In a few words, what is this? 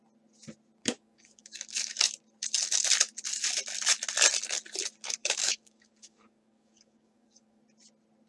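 card pack wrapper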